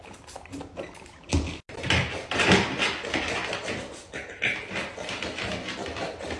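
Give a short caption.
A piglet's hooves tapping and scuffling on a tile floor, in irregular clicks and knocks.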